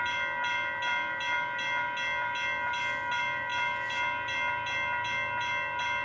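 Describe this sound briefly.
Railroad grade-crossing warning bell ringing in a rapid, even rhythm, signalling an approaching train.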